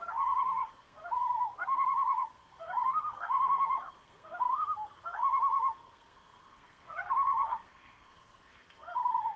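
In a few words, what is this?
loon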